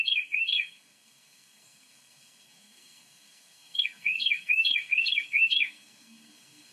bird tweets 01
A bird tweeting.
bird, tweet